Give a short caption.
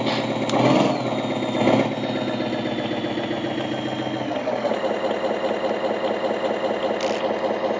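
Simulated truck engine sound from an ESP32 RC sound controller played through small speakers. It revs up and drops in pitch at each gear change of the virtual transmission.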